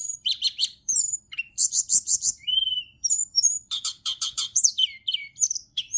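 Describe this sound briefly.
Hill blue flycatcher (Cyornis whitei) singing without a break: a long run of varied high phrases mixing whistled notes that rise and fall, quick trills and rapid stuttering runs.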